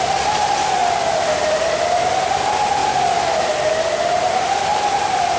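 A siren wavering slowly up and down, peaking about every two seconds, over the steady rush of the high, fast-flowing river.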